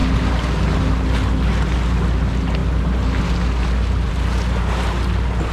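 Boat engine running at a steady drone under way, with water rushing and hissing along the hull.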